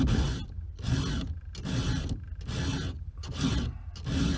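A round file being pushed by hand across the cutter teeth of a Stihl 050 AV's saw chain: about six even strokes, roughly one every three-quarters of a second, each a short scratchy rasp with a brief quiet gap as the file comes back. The chain is being sharpened, its gullets filed out.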